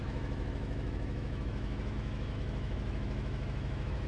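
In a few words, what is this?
lawn mower engine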